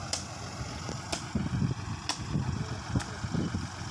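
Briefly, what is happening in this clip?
Sonalika tractor's diesel engine idling steadily while the loaded tractor sits bogged in mud, with scattered short sharp knocks.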